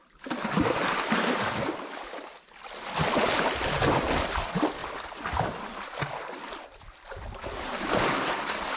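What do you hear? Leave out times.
Shallow muddy water splashed repeatedly by hand, in irregular strokes.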